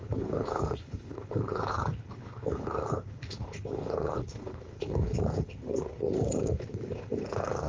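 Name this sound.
cat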